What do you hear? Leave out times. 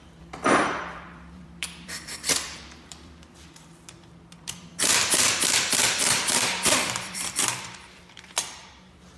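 Workshop hand-tool clatter.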